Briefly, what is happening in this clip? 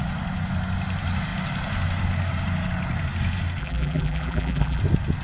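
Diesel engine of rice-harvesting machinery running steadily with a low drone.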